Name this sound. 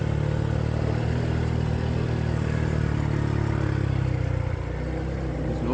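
scooter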